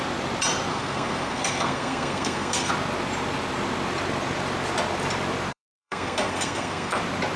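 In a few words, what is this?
metal tools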